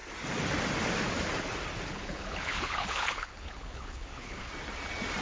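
Ocean waves breaking: a steady rush of surf that swells and ebbs, strongest about three seconds in.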